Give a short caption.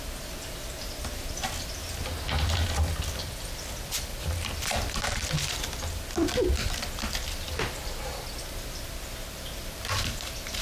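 Bengal kitten's claws scratching and catching on a sisal-rope scratching post as it climbs, in irregular bouts of clicking scratches with soft thuds.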